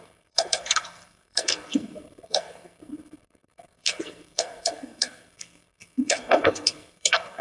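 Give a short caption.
Computer mouse buttons clicking faintly in quick irregular runs, with short pauses between the runs.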